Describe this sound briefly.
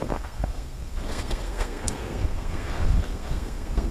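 Scattered light clicks and knocks of objects being handled.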